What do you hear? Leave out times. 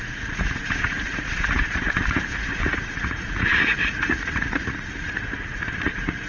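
Wheels rolling and rattling over a gravel forest track at speed, with a steady high whine throughout.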